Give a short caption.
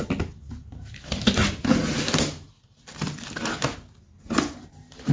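Scissors cutting open a cardboard box, the cardboard rasping and crackling in several irregular bouts.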